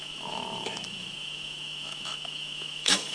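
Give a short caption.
A bow shot at a hog at night.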